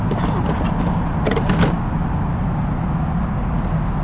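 A steady low engine rumble, with a few light clicks.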